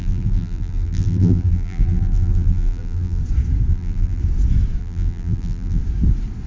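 Wind buffeting a camera microphone outdoors, a low rumble that rises and falls in gusts.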